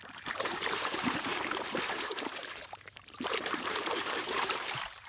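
Water splashing and sloshing as a hand swishes and scrubs a plastic toy truck under the surface to wash the mud off, in two long bouts with a short lull a little after two and a half seconds in.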